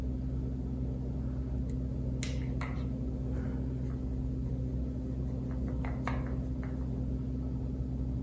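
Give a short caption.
Steady low hum with faint scattered ticks and clicks of a paintbrush stirring and tapping in a plastic paint palette well while black paint is mixed into a wash.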